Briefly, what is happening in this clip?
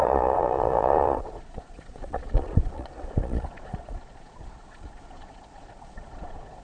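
Muffled underwater sound picked up through a camera housing.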